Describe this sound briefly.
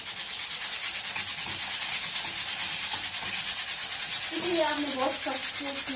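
Boiled potatoes frying in oil in a steel kadai on a gas stove: a steady sizzling hiss.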